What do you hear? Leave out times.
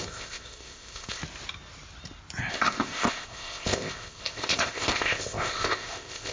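Footsteps through dry brush: irregular crunches and sharp snaps of twigs and sticks underfoot.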